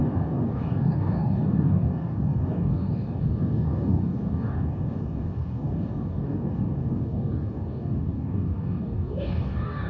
Wollankstraße, Berlin, Deutschland - Wollankstraße 57A-D, Berlin - backyard facade with balconies, airplanes
Wollankstraße 57A-D, Berlin - backyard facade with balconies, airplanes.
The day after I met Roberto, Toni and Tyson here, three yound teenagers from the neigbourhood. Two of them turned out to be astonishingly skilled beat box artists.
[I used the Hi-MD-recorder Sony MZ-NH900 with external microphone Beyerdynamic MCE 82]
Wollankstraße 57A-D, Berlin - Hinterhoffassade mit Balkons, Flugzeuge.
Einen Tag später traf ich am selben Ort Roberto, Toni und Tyson, drei Jungs aus der Nachbarschaft.
[Aufgenommen mit Hi-MD-recorder Sony MZ-NH900 und externem Mikrophon Beyerdynamic MCE 82]